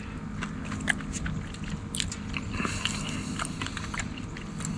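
A person chewing an oyster close to the microphone: soft wet mouth clicks and smacks scattered through.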